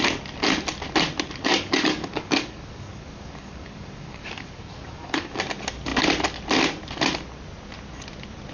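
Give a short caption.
Red non-magnetic Skewb puzzle being turned by hand, its plastic pieces clicking and clacking in quick bursts of turns.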